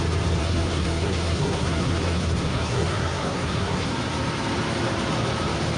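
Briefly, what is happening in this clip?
Ihwa home rice milling machine running steadily while hulling and polishing rice, a steady low hum under a broad rushing noise.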